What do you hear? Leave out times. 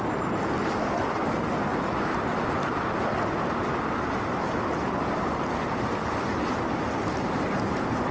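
Steady rush of fast river water, stirred by a passing 1,000-foot lake freighter's wake, mixed with wind on the microphone.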